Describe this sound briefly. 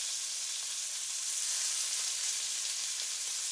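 Prawns frying in a little hot oil in a pan.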